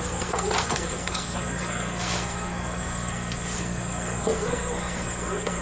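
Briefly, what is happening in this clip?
Cardboard hobby boxes being handled and set down on a table: a few short taps and knocks.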